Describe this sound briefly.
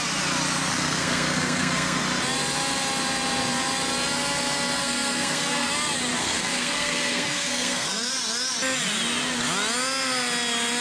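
Petrol chainsaws carving wood, the engine pitch sagging each time the chain bites and climbing again as it is eased off, over and over.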